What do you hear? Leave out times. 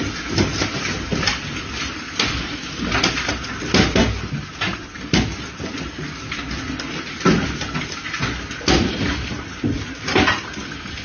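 Large hailstones striking hard surfaces.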